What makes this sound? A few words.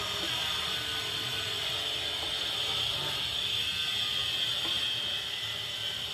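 nut threading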